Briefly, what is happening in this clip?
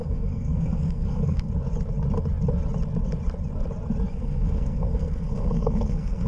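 Steady loud wind rumble on the microphone of a cyclocross bike being ridden, with many small clicks and rattles from the bike over rough ground.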